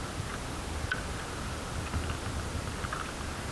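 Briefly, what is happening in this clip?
ATV riding in snow, heard muffled.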